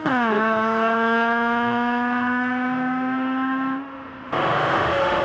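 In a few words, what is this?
car engine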